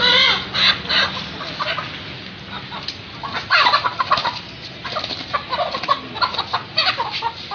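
Live chickens clucking as they are handled and lifted onto a scale, with one loud call about four seconds in.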